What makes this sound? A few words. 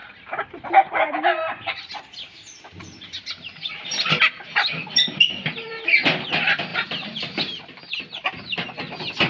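chicken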